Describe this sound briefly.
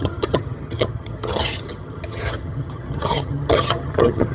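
Steel plastering trowel scraping top-coat render onto a pier and smoothing it, in repeated strokes with sharp clicks of steel on the hawk and render.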